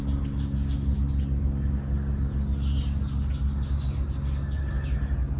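A small bird chirping in two quick runs of short, high, falling notes, about three a second, the second run starting near the halfway point. A steady low hum runs underneath.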